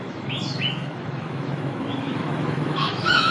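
Rooster calling: a loud, short squawk near the end, after a few brief high chirps about half a second in.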